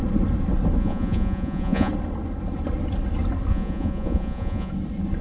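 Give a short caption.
Steady low rumble of a boat engine running at idle, with wind on the microphone and water around the hull.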